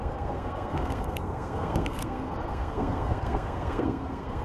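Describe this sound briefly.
Electric commuter train running at speed, heard from inside the front car: a steady rumble of wheels on rail with a few sharp clicks.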